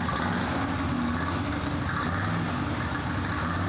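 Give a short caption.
Large touring motorcycle's engine idling steadily.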